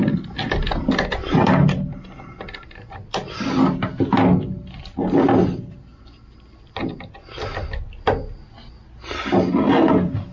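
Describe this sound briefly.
Irregular knocks, rubs and clattering of hands at work, scattered through with short pauses, as a handheld battery tester's clamps are clipped onto a van's battery.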